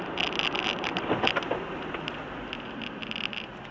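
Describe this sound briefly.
Road and engine noise inside a moving car, as picked up by a dashcam.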